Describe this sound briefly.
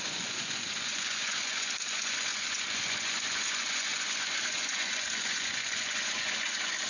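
Cattle feed pouring down the sheet-metal chute of a bulk feed tank into a plastic bucket.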